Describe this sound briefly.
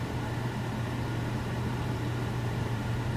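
Steady low background hum with faint hiss, unchanging throughout: room tone from the recording setup, with no distinct event.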